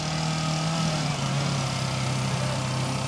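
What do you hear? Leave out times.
A small engine revs up quickly and holds a steady high speed.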